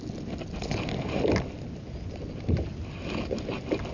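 Handling noises on a plastic fishing kayak as a small bass is lifted aboard by hand: scattered knocks and scrapes, two louder thumps about one and two seconds in.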